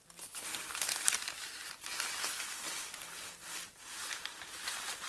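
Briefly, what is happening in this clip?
Brown paper bags rustling and crinkling as they slide along, an irregular crackle that runs on with small swells and dips.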